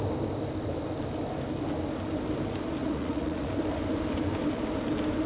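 Steady wind rumble and tyre noise from a moving bicycle, heard through wind buffeting the camera's microphone.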